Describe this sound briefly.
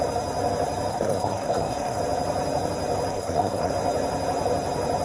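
Front-loading washing machine running its spin cycle, a steady, even mechanical whir from the spinning drum and motor.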